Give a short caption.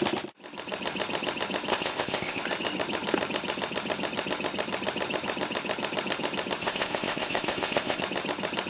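Small model engines running with a fast, steady, even beat.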